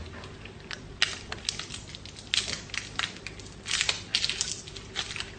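Screwdriver tip picking and scraping at the plastic wrap sealing the cap of a small bottle of ceramic coating: a run of irregular short clicks, scratches and crinkles.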